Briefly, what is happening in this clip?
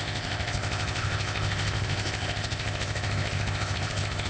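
Diesel tractor engine running steadily as it pulls a puddling implement through a flooded rice paddy, churning the water into mud. The engine sound slowly fades as the tractor moves away.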